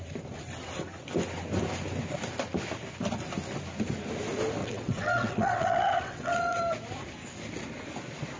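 Cardboard box flaps being folded shut and pressed down by hand, with scattered knocks and rustles. About five and a half seconds in, a rooster crows, a flat call in two parts.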